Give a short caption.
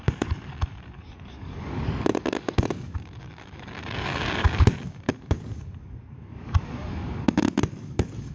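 Aerial fireworks display: shells bursting in rapid, irregular bangs, many in quick succession.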